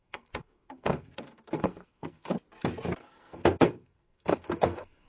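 Plastic filament spools knocking and clicking as they are lifted and seated in a Bambu Lab AMS filament unit: a string of irregular knocks. Near the end a steady machine hum with a faint high tone takes over.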